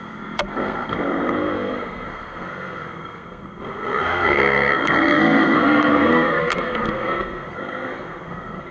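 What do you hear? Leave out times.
Honda CRF250's single-cylinder four-stroke engine heard on board, revving up and falling back again and again as the throttle opens and closes through the track's straights and corners. A few sharp clicks cut through now and then.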